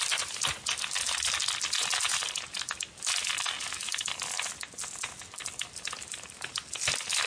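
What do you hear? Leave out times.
Thin clear plastic bag crinkling in repeated bursts as hands open it and pull a towel out.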